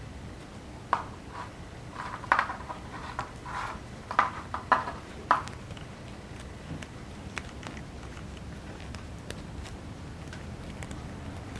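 Light clicks, taps and scrapes of hands handling a cut-out ellipse and a pen on a paper-covered board. They come as a busy cluster for a few seconds, then thin out to a few scattered ticks.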